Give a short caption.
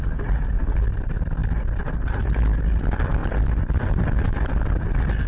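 Steady low rumbling and rattling noise from a camera shaking in a magnitude 7.3 earthquake.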